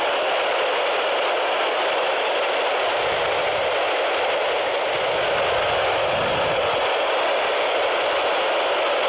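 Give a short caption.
Steady static hiss from a Midland NOAA weather radio's speaker, tuned to the 162.525 MHz weather channel with no clear station coming through.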